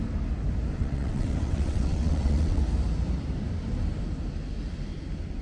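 Low rumbling city street ambience on a wet day, the kind of rumble a passing vehicle or distant traffic makes. It swells about one and a half seconds in and fades gradually.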